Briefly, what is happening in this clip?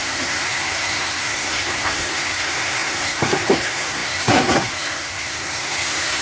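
Lamb, beansprouts and peppers sizzling steadily in a hot wok over a gas flame, as a stir fry nears done.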